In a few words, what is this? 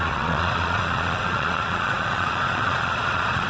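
steam locomotive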